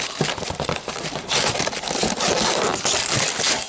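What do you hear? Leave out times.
Paperboard takeout box and its paper liner handled close to the microphone: the lid flapped open and paper crinkled and torn in dense crackling bursts.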